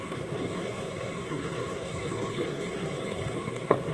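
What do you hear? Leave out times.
Tomato and onion masala cooking in oil in a pressure cooker pot, a steady soft sizzling and bubbling.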